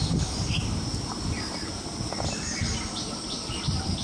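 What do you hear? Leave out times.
Outdoor nature ambience: repeated short, falling chirps of small birds over a steady high insect drone.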